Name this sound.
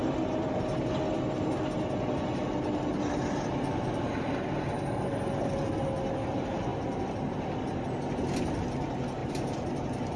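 vehicle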